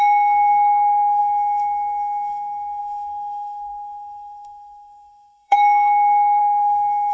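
Singing bowl struck twice, about five and a half seconds apart. Each strike gives a sharp onset and then a clear, steady ring with a few higher overtones that slowly fades. The first ring has died away just as the second strike comes, and the second is still ringing near the end.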